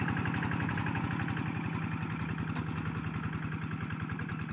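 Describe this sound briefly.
Kubota two-wheel hand tractor's single-cylinder diesel engine running steadily under load while plowing, with a fast, even chugging beat.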